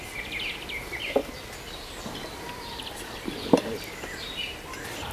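Small birds chirping in the background of an outdoor meal, with cutlery knocking against plates a few times. The loudest knock comes a little under three and a half seconds in.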